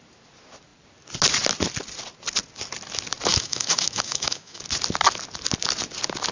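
Handling noise: fingers rub and shift against the recording phone's microphone, making a crackling, rustling sound. It starts sharply about a second in and runs for about five and a half seconds, followed by a single click.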